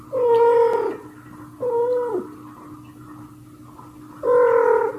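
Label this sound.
cat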